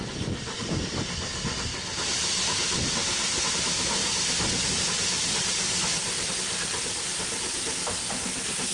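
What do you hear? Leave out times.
Steam locomotive working a passenger train past.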